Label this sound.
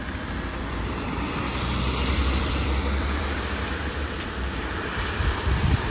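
vehicle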